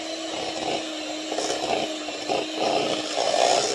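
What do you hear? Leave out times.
Electric hand mixer running at a steady pitch, its beaters churning thick muffin batter in a bowl, with irregular scrapes and knocks as they hit the bowl.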